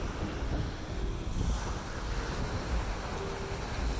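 Ocean surf washing onto a sandy beach, a steady rush of water with low wind rumble buffeting the phone's microphone.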